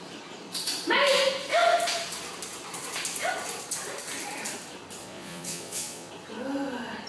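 A woman sharply calls a dog's name once, about half a second in. A few short, scattered dog sounds and clicks follow as the dog moves about.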